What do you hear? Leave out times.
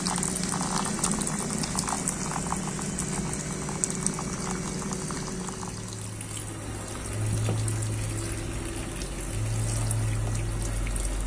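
Small tabletop fountain: a thin stream of water falling from a clear tube into a shallow dish of pebbles, splashing and bubbling steadily.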